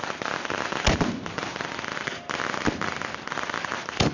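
Firecrackers and fireworks going off in a dense, rapid crackle, with three louder sharp bangs: about a second in, near three seconds, and near the end.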